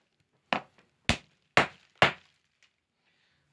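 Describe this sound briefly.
A hammer driving a nail into a wooden log section.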